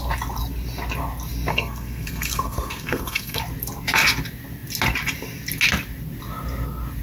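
A person chewing and biting fries close to the microphone: soft wet mouth noises, with a few sharper smacks and clicks a little past the middle.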